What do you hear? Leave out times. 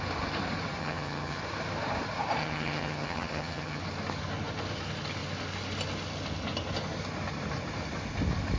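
Distant Fiat Kobelco EX355 excavator's diesel engine running steadily as it works, over the hiss of flowing river water.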